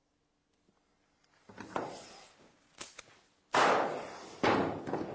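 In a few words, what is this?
gunshot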